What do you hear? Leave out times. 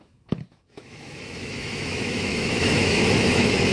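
Crinkling and crackling as pork rinds go into a blender jar, a few clicks and knocks.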